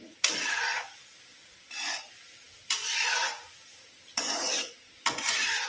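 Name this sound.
slotted spoon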